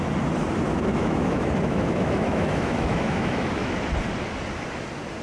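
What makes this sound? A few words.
ocean waves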